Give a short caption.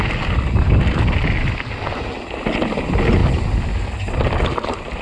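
Mountain bike descending loose slate scree: tyres crunching and skittering over the stones, with the bike rattling over rough ground and wind on the microphone.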